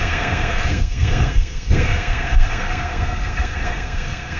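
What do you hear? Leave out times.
Wind on the microphone and water rushing under a kiteboard planing over choppy sea, with a few sharp slaps as the board hits the chop.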